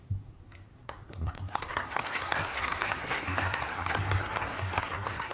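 Audience applauding faintly, starting about a second in.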